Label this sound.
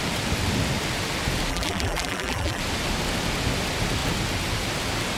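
thunderstorm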